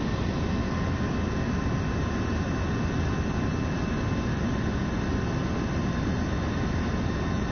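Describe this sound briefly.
Steady cabin noise of an Airbus (Eurocopter) H155 helicopter in flight: a deep, even rumble from the rotor and twin turboshaft engines, with faint steady whining tones above it.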